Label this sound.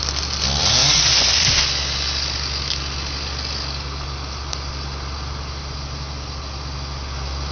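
engine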